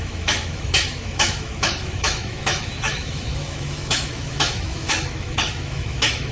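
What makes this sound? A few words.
clicking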